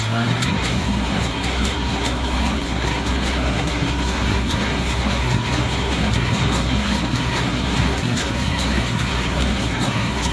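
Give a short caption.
A 30-horsepower tractor's engine running steadily under load while driving a New Holland small square baler through the PTO in the field.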